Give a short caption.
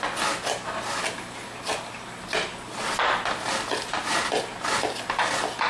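Metal utensil clinking against a glass bowl of sliced red onions.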